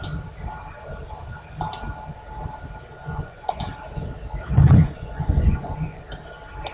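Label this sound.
computer mouse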